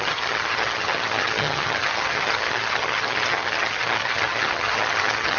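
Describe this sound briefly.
Studio audience applauding, steady dense clapping, with a constant low hum underneath.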